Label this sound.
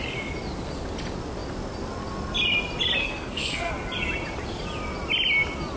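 bird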